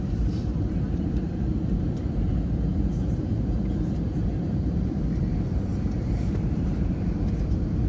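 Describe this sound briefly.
Steady low rumble inside an airliner cabin during final approach: engine and airflow noise coming through the fuselage, holding even with no sudden changes.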